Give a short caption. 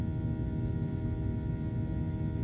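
Airliner's engines heard from inside the cabin during the climb after take-off: a steady low roar with several constant hum tones above it.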